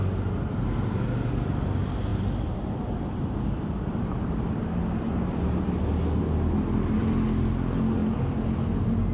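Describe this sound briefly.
Road traffic: motor vehicles running and passing, a steady low rumble that swells now and then as vehicles go by.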